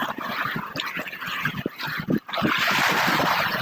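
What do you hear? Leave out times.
Water splashing and gurgling in many small, irregular splashes.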